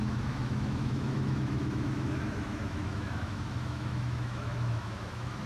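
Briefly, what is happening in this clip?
Steady low machine hum in a car service shop, over the shop's general background noise.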